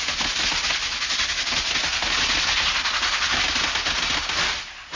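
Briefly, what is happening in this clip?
Steam locomotive working past: a steady rush of steam and running noise.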